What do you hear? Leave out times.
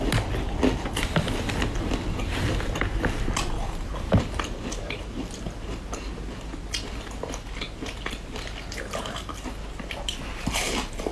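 Close-up biting and chewing of crisp round biscuits sandwiching a dark grainy filling, with sharp crunches at irregular intervals.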